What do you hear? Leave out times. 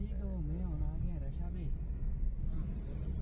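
Car driving on a city road, heard from inside the cabin as a steady low rumble of engine and road noise.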